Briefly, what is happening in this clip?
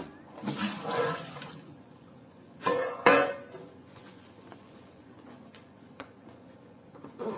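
A few clatters and clanks as a colander and metal tray are handled over a stainless steel sink.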